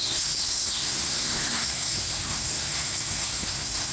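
Water from a garden hose spray nozzle pattering onto coarse composted cattle manure in a planter, a steady rain-like hiss, wetting the compost so it settles and compacts. A bird chirps briefly near the start.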